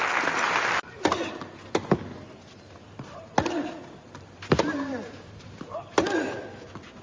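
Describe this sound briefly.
Tennis rally on a clay court.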